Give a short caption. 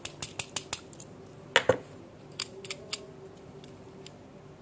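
Irregular light clicks and snips from small hand tools working on a diecast toy car, some in quick clusters, over a faint steady hum.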